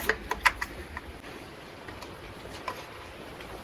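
A few light clicks and knocks of chainsaw parts being handled and taken off during dismantling, most of them in the first second or so and one more near the end.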